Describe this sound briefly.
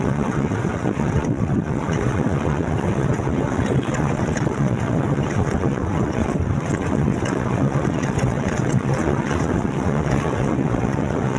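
Wind rushing over the microphone of a moving motorcycle, a steady, loud rush with the ride's road and engine noise blended in.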